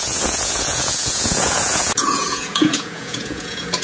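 Steam hissing steadily from a pressure cooker on the stove, cutting off abruptly about two seconds in. Then a metal ladle clinks and scrapes inside the cooker pot, scooping out cooked curry.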